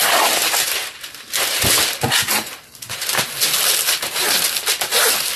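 Diamond-painting canvas sheet crinkling and rustling in irregular bursts as it is handled and smoothed flat to take out creases in the paper, with a sharper crackle about one and a half seconds in.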